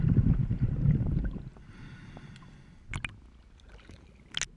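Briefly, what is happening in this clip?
Water sloshing and gurgling around an action camera moving at and just below the sea surface while snorkeling.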